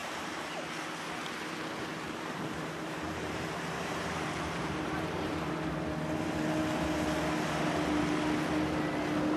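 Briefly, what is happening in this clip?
Surf washing onto the beach with a motorboat engine droning steadily.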